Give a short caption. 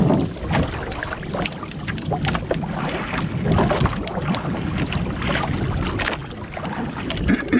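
Wind buffeting the microphone over choppy sea, with waves slapping and sloshing against the hull of a small outrigger boat in irregular splashes.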